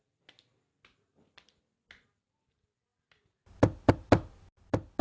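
Knocking: a few faint ticks, then two quick groups of three sharp knocks in the second half.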